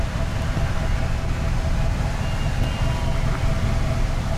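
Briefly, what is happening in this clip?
Wind buffeting the camera microphone: a loud, uneven low rumble, with a faint steady hum underneath.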